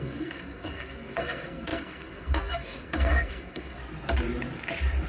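A slotted spatula stirring and scraping dry-roasting desiccated coconut, peanuts and dried red chillies around a hot nonstick frying pan. The scraping comes in strokes, with a sharp tap of the spatula every second or so.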